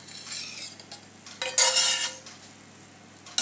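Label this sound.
frying sausages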